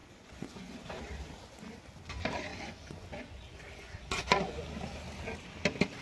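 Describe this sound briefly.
Wet squelching of marinated mutton pieces being squeezed and turned by hand in a steel pot, with a few sharp knocks scattered through it.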